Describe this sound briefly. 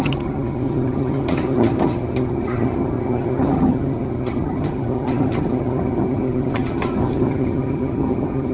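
Busan–Gimhae light-rail train running along elevated track.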